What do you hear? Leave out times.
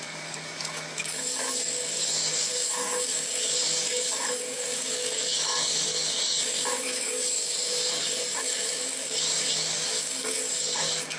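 Wood lathe running with a steady hum while a hollowing tool cuts inside the spinning wooden bowl, a continuous scraping hiss.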